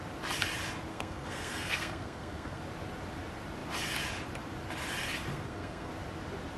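Pages of an album photobook being turned by hand: four soft paper swishes, in two pairs, the first pair about half a second in and the second midway through.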